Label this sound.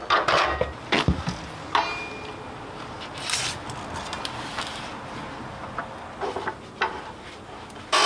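chop saw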